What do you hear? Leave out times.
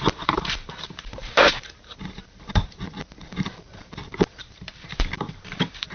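Sharpened flathead screwdriver cutting and scraping into birch wood: short, irregular scraping strokes and small clicks as wood chips are pared away.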